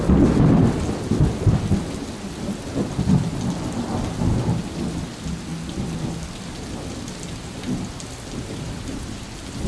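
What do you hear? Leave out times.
Thunderstorm.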